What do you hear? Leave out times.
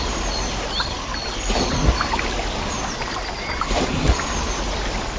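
Wooden waterwheel turning in a river.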